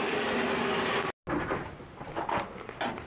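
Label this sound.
air horn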